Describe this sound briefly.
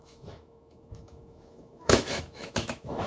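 A cardboard shipping box being cut open with a box cutter: irregular knocks, scrapes and rustles as the blade slices the packing tape and the cardboard is handled.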